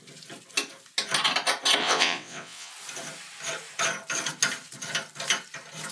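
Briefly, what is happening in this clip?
Metal clicks and scrapes as a stainless side-stream filter housing is worked loose from its head on a boiler's piping.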